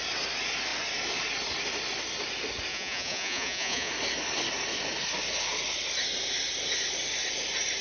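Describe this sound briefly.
Pressure washer wand with a wet sandblasting adapter, spraying a steady jet of water and sand against a steel pickup truck frame to strip its rust and paint.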